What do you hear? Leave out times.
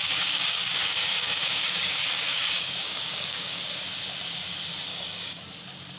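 Onion, potato, mangodi and tomato sizzling in a hot kadhai as a spatula stirs and scrapes.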